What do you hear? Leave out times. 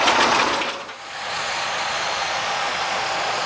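John Deere tractor pulling a cultivator across a tilled field: loud, steady engine and implement noise.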